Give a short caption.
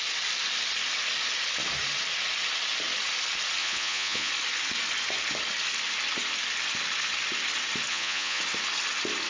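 Marinated chicken gizzards sizzling in a hot pan of fried onions: a steady, dense hiss that starts as the meat hits the oil. A few faint ticks and scrapes come through it.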